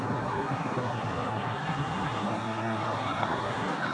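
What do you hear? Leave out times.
Radio-controlled model airplane motor droning at a distance, a faint thin whine that shifts in pitch, over a steady rushing hiss.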